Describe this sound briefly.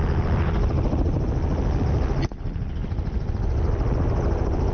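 Helicopter rotor and turbine noise, loud and steady, from aboard an open-door helicopter. About nine sharp gunshots ring out at irregular intervals through it.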